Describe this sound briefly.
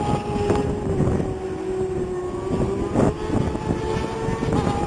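Superbike race motorcycles' high-revving engines heard across the circuit, several bikes at once, their pitch climbing and stepping through gear changes again and again.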